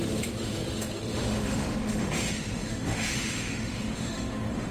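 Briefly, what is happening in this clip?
Workshop machinery running with a steady low motor hum and rumble, a drill press drilling steel sprocket blanks among it.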